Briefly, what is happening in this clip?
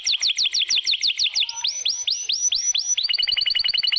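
Domestic canary singing.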